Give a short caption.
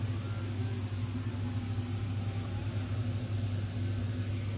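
Steady low mechanical hum over a glass pot of soup boiling on a gas burner.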